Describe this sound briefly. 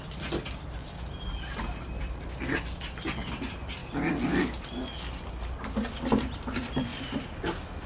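Havanese puppies playing.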